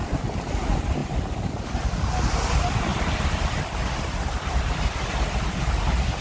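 Wind buffeting the microphone on a ferry's open deck, over the steady rush of the ferry's churning wake.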